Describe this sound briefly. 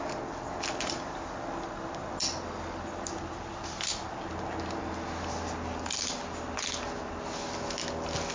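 Ratcheting screwdriver clicking as it backs a screw out of a Savage 110 rifle bolt.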